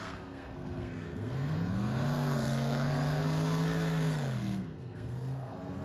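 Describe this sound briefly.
Pickup truck engine revved again and again, its pitch climbing and falling with each rev.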